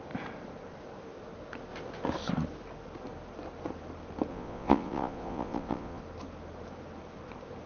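A sniff about two seconds in and several handling clicks, the sharpest a little past halfway, over a steady faint electrical hum.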